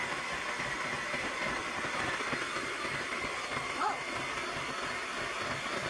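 Hamilton Beach electric hand mixer running steadily on low speed, its beaters whirring through raw eggs in a mixing bowl.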